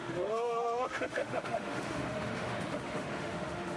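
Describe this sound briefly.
Willys jeep's four-cylinder engine running as the jeep drives, heard from inside the cab.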